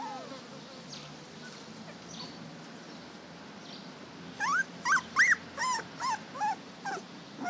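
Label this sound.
puppy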